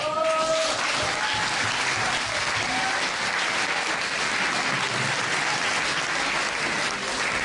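Audience applauding, with a short cheer near the start.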